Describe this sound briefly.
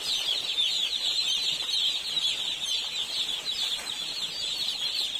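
A large flock of baby chicks peeping all at once: a dense, unbroken chorus of many high-pitched short chirps.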